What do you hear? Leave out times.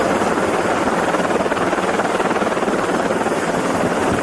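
A light helicopter running steadily on a ship's deck.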